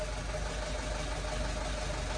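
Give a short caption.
Truck engine idling steadily as it warms up, heard from inside the cab, growing slightly louder.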